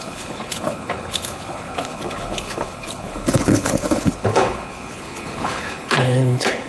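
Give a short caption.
Irregular metallic clicks and small knocks as the battery hold-down bolt is screwed back in and tools are handled in the engine bay.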